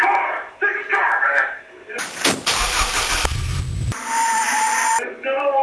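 Voices, broken off about two seconds in by a loud burst of noise with a deep rumble that starts and stops abruptly after about two seconds. A second of hiss follows, then voices resume near the end.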